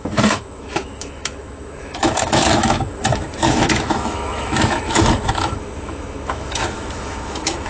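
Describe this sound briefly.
A VHS cassette pushed through the flap of a JVC HR-J258 VCR and taken in by its loading mechanism: a string of mechanical clicks and clunks.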